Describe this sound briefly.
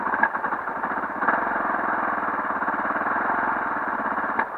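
KTM 400 enduro's single-cylinder engine running at low revs with an even pulse.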